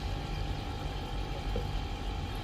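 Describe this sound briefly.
Aquarium air pump running and a sponge filter bubbling in the water: a steady hum with a low rumble and constant bubbling.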